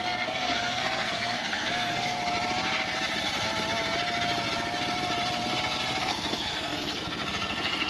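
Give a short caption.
Homemade circular sawmill running and sawing through an old mahogany log, a steady mechanical drone with a tone that wavers up and down as the blade works through the wood.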